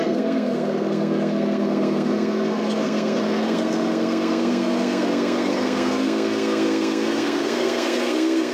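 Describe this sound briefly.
Simulated tank engine sound from a Heng Long TK7.0 sound unit in a 1/16 RC Leopard 2 A6, played through the model's small speaker.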